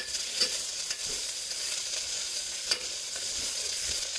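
Mixed vegetables sizzling in hot oil in a steel pressure cooker while being stirred with a perforated metal spatula, which scrapes against the pot a few times.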